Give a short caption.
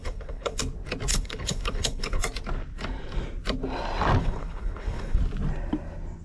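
Mountain bike ridden over a rough dirt trail: a steady rumble of tyres and ground.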